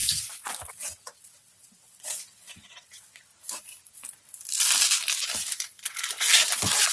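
Packaging being torn and crinkled while the parts of an acrylic display box are unwrapped. A few light clicks and rustles come first, then a longer stretch of tearing runs from about the middle to near the end.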